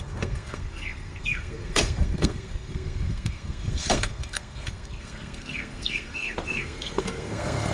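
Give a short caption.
Steel splitting wedges being driven into a log with the back of an axe.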